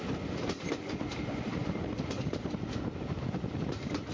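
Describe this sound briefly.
Heritage steam train's coaches running along the track, heard from an open carriage window on the moving train: a steady loud rumble and rush of air, with wheels clicking over rail joints at uneven intervals.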